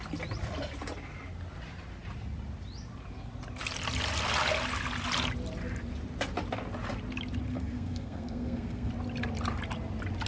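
Water poured into a plastic basin over eels, a rush lasting about a second and a half about three and a half seconds in, followed by splashing and sloshing as hands wash the eels in the water.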